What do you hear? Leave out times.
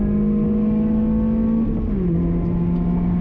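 Toyota MR2 Spyder's mid-mounted four-cylinder engine heard from inside the cabin, pulling hard with the revs climbing steadily.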